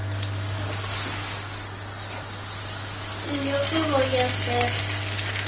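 Strips of bacon going into hot oil in a non-stick frying pan and sizzling steadily.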